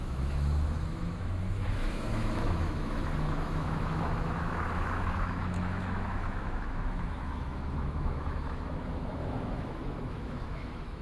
THSR Chiayi Station, 太保市崙頂里 - in the station square
in the station square, Bird call, Traffic sound, Taxi driver